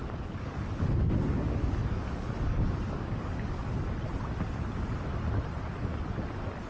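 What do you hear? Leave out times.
Heavy rain falling steadily on a wet stone promenade and open water.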